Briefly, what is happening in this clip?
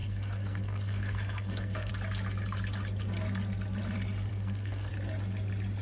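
Water pouring steadily into a water-filled stainless brewing kettle, splashing and trickling, over a steady low hum.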